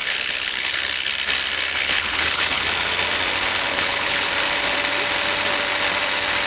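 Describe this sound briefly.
Handmade RC scale model wood chipper (Wüst Hacker replica) running steadily, chipping branches fed into its infeed, an even mechanical clatter without a break.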